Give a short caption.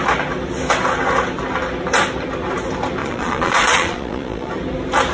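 Steel chain links clinking and rattling against a steel sheet as they are shifted into place, in a series of short rattles.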